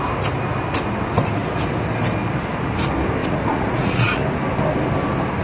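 A cleaver chopping pickled chilies on a wooden chopping board: a scattering of light knife taps on the wood, with a brief scrape about four seconds in.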